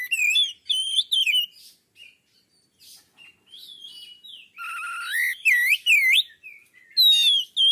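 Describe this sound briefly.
Oriental magpie-robin (kacer) singing loudly.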